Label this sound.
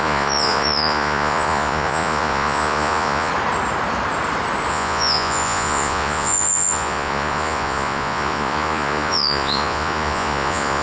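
bird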